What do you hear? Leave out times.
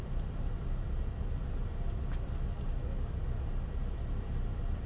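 A bus engine running steadily, heard from inside the bus cabin as a constant low rumble.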